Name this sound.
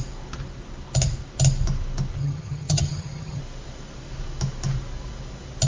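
computer mouse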